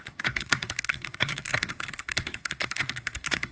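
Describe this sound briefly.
Fast typing on a 60% mechanical keyboard with an aluminium case and plate, fitted with Kailh BOX Jade clicky switches: a rapid, dense stream of sharp clicks, quite loud and high-pitched.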